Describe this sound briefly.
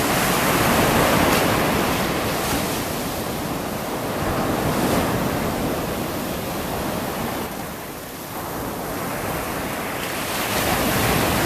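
Ocean surf breaking on a beach.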